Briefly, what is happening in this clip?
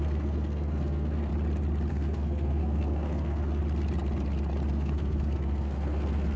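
Propeller fighter planes taking off, their piston engines droning steadily.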